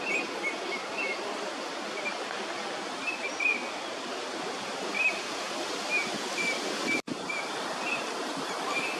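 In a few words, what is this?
duck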